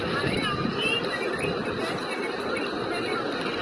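A faint voice from a phone's speaker on a video call, heard briefly in the first second or so, over a steady rushing noise.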